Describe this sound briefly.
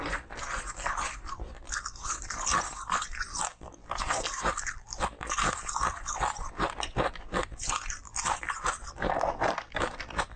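Close-miked biting and chewing of soft, powdery blocks of coloured ice: a continuous run of crunching and crackling as each bite breaks up in the mouth.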